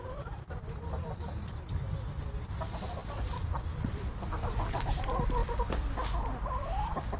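Domestic hens clucking: short, wavering calls repeated throughout, busiest in the second half, over a low steady rumble.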